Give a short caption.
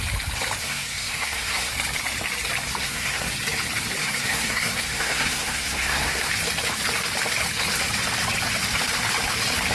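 Shallow water trickling over stones.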